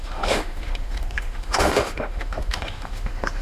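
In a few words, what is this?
chewing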